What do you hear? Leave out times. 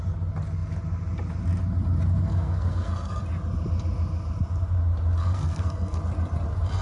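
Lifted off-road truck's engine running low and steady as the truck crawls over a rock ledge.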